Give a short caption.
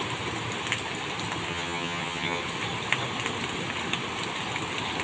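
Minced pork and sator beans sizzling in a hot wok, with a metal spatula stirring and giving small scraping clicks against the pan.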